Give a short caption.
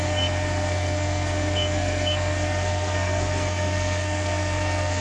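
Carry deck crane engine idling steadily, heard from inside the cab.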